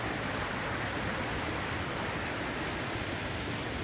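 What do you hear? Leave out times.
Steady, loud rushing of a large waterfall, swollen to full force by days of rain.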